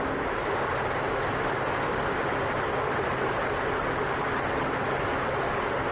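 Low, steady rush of running water, even and unchanging throughout.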